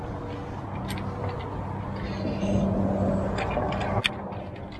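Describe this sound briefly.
Via ferrata carabiners clinking and scraping against the steel safety cable and iron rungs as a climber moves along the rock face: irregular sharp metallic clicks through the whole stretch.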